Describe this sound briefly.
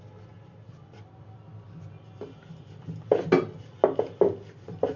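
Wooden rolling pin rolling out dough on a floured wooden board.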